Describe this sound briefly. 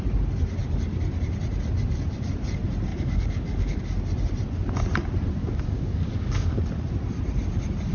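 Faber-Castell graphite pencil sketching on paper: faint, soft scratching of short strokes going on and off.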